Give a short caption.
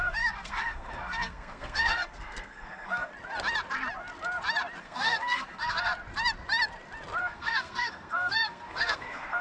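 Large flock of snow geese calling, a dense chorus of many short overlapping honks that never lets up.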